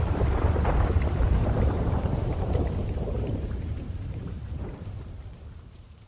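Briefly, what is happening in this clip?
A long roll of thunder over steady rain.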